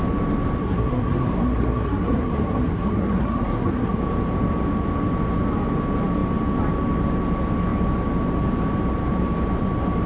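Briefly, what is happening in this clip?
1996 Nova Bus RTS with a Cummins C8.3 diesel, heard from the rear of the cabin, running steadily. The engine note is mostly low-pitched, with a thin steady whine above it.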